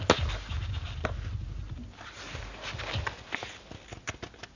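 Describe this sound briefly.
A paperback manga volume being handled: scattered soft knocks and rustles as it is picked up and moved.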